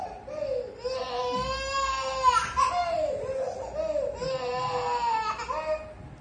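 A toddler girl crying in a tantrum for her blanket: long, drawn-out wailing cries that rise and fall in pitch, broken by short catches of breath, trailing off near the end.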